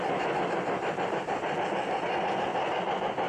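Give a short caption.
Gauge 1 (1:32 scale) model freight train running past: double-headed model steam locomotives with a fast, rhythmic exhaust beat, and tank wagons and open freight wagons rolling and clattering along the track.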